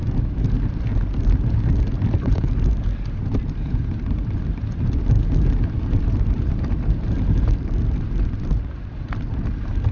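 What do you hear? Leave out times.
Riding noise from a mountain bike: a steady low rumble of wind and tyres on the microphone, with scattered clicks and rattles.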